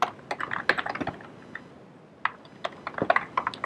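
Typing on a computer keyboard: quick runs of key clicks in two bursts, with a pause of about a second in the middle.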